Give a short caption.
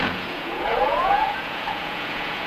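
Steady mechanical running noise of a rotor balancing machine.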